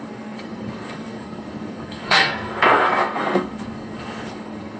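Small kitchen items handled on a wooden table: a sharp, ringing clink a little over two seconds in, then a second knock followed by a short rattling clatter lasting under a second.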